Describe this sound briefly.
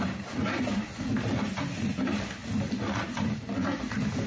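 Irregular knocks, clinks and scraping of pots and utensils being handled during cooking work.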